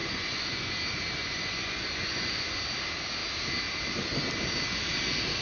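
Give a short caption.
Boeing 757's twin jet engines at taxi power as the airliner taxies and turns past.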